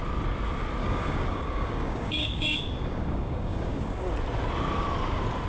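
Motorcycle running steadily under way, its engine mixed with road and wind rumble. About two seconds in, a vehicle horn gives two quick beeps.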